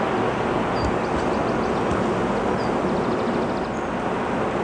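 Steady low rumble and rushing of a loaded inland cargo ship's engine and the water around it as the ship passes. Two faint, rapid high trills from a small bird come through, about a second in and again around three seconds.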